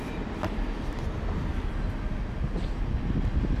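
Low, uneven rumble of wind buffeting the microphone outdoors, with a single sharp click about half a second in.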